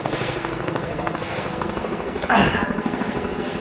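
Helicopter rotor chopping steadily in a fast even rhythm. About two and a half seconds in there is a short voice-like cry that falls in pitch.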